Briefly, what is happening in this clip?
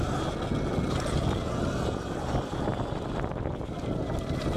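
Sur-Ron Light Bee X electric dirt bike riding hard on a dirt trail: a steady motor and drivetrain whine that rises and dips with speed, over wind buffeting on the microphone and tyre rumble.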